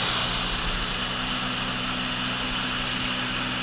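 Yamaha jet ski engine running steadily at speed under the hiss of rushing water and spray from the hull. Just before the end the engine note drops as the throttle comes off.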